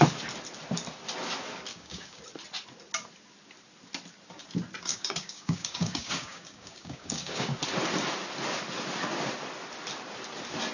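Two Siberian husky puppies play-fighting: irregular bursts of puppy vocal sounds and scuffling, with a quieter lull about two and a half to four and a half seconds in and a longer busy stretch in the second half.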